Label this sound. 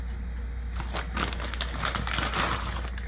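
brown sugar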